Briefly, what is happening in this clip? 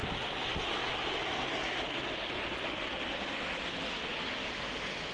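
Steady rushing noise of an e-bike ride in heavy rain: wind buffeting the microphone mixed with rain and wet-road spray.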